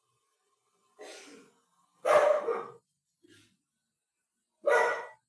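A dog barking: a few separate barks, the loudest about two seconds in and near the end.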